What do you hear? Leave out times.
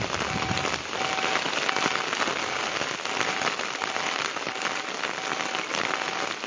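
Heavy rain pouring down, a dense steady hiss that starts suddenly at full strength, with a steady repeating beep running faintly under it.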